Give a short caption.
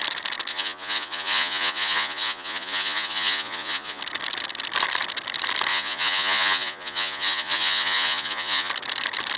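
Continuous irregular rattling and clattering over road noise, as from a camera shaking in its mount on a moving vehicle.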